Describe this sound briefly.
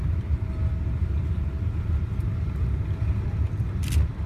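Cabin noise of a Boeing 777-200ER's landing rollout: a loud, steady low rumble from the aircraft rolling down the runway with its spoilers deployed, under a faint steady tone.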